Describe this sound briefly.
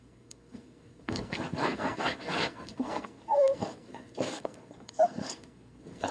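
Corgi snuffling and nosing at the bedcover up close as it chases a laser dot.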